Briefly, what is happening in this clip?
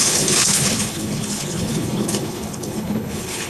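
Dry brush and branches rustling and cracking as firewood is gathered by hand.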